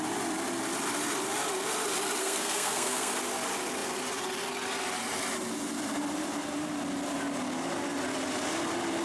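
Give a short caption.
A pack of dirt-track race trucks running hard around the oval, the engines a steady, loud drone whose pitch rises and falls as the field goes around.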